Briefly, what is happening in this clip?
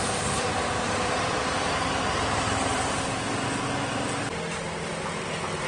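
Buses and cars driving past on a hill road, engines running.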